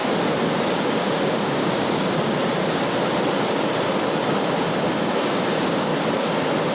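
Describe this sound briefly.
Ocean surf breaking on a sandy beach: a steady, even rush of waves and foam with no single crash standing out.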